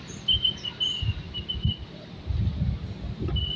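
A thin, high, steady insect trill that starts and stops a few times, over low rumbling bumps of wind and handling on a hand-held phone microphone.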